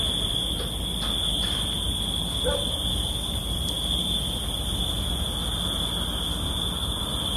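A steady chorus of crickets at night, a continuous high-pitched trill that never breaks, over a faint low background hum.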